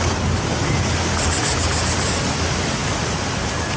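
Steady wind noise buffeting the microphone, a constant low rumble and hiss. About one and a half seconds in there is a brief crisp rustle, like dry fallen leaves being stirred.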